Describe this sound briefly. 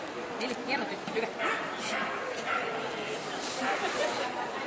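Dogs barking and yipping over the continuous chatter of a crowd, with a few sharper yelps standing out now and then.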